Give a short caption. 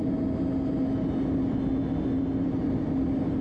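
Cabin noise inside an Airbus A321neo on final approach: the jet engines running at steady approach power over the rush of airflow, a constant low hum with a higher engine tone that shifts slightly in pitch now and then.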